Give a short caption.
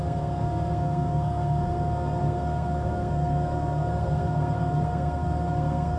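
MAN Lion's City NL 283 city bus under way, its straight-six diesel running steadily under a gearbox whine that creeps slowly up in pitch.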